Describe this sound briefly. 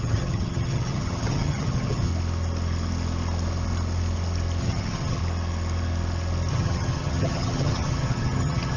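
Boat motor running steadily at trolling speed.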